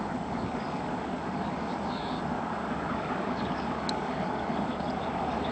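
TE33AC diesel-electric locomotive running steadily as it approaches hauling a freight train, its engine sound growing slightly louder, with faint bird chirps above it.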